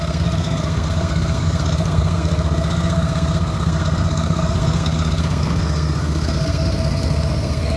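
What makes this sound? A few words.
truck engine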